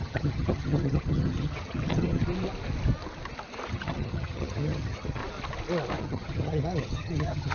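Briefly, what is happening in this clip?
A Venetian rowing boat under way with its crew rowing standing, heard under wind buffeting the microphone in irregular gusts, with scattered voices.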